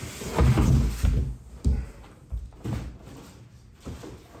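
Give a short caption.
A cardboard shipping box and its foam packing being handled as a monitor is unpacked.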